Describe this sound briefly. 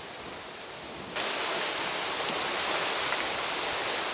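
Steady rushing of a flood-swollen river running high and fast against its bank.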